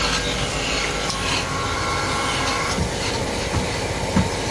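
Belt-driven wood-turning lathe running with a hand tool scraping the spinning wood, over a steady machine hum; a low thump near the end.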